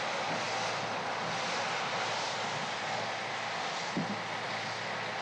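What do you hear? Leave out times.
Steady drone of a John Deere 8820 combine's diesel engine and threshing machinery running under load while harvesting soybeans.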